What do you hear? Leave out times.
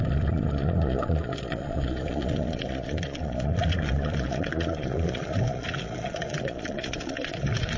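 Muffled underwater noise picked up by a submerged camera: a steady low rumble with many faint scattered clicks and crackles.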